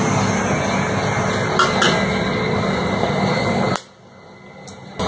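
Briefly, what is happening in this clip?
A few sharp clicks and taps of eggs and hands against a glass mixing bowl over a steady low hum.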